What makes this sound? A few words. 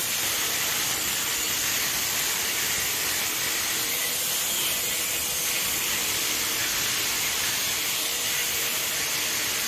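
angle grinder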